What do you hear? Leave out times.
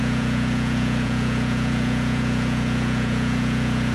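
Briggs & Stratton Elite 8000 portable generator engine running steadily with no load at its normal governed speed; the output is back to about 61 Hz and 120 V with a new AVR fitted.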